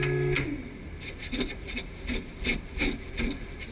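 A steady electrical hum cuts off with a sharp click about half a second in. Then comes an even run of short scraping strokes, about three a second: a hand pump being worked, typical of priming the Spitfire's Merlin engine before start.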